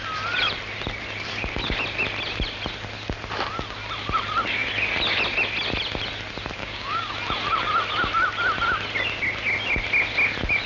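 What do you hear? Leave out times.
Small birds chirping and calling in short, repeated phrases, with scattered sharp clicks and a steady low hum underneath.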